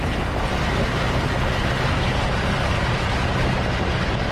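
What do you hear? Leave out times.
ATV engine running steadily while riding, with wind noise on the microphone.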